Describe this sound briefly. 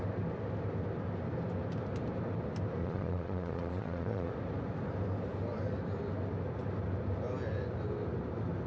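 Steady road and engine noise inside a moving car's cabin.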